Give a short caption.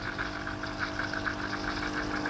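Espresso machine steam wand steaming milk in a stainless pitcher for a latte.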